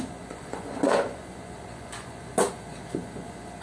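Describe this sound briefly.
Tableware being handled while serving: a serving spoon knocking and scraping in a glass baking dish and on a ceramic plate, a plastic food container and its lid clattering, and shoestring potato sticks shaken out. The sounds come as a dozen or so short, irregular knocks and scrapes.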